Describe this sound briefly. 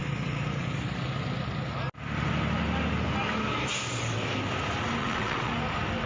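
Road traffic close by.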